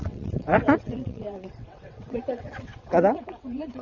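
Footsteps on a paved stairway, with a person's voice calling out loudly twice, once about a second in and again near the end.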